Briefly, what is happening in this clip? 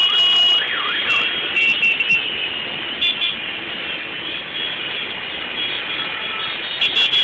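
Many motorcycles running together in a crowded street.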